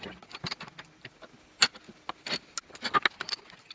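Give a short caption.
Irregular clinks and knocks of a steel driveshaft, yoke and U-joint being handled and set between the jaws of a bench vise.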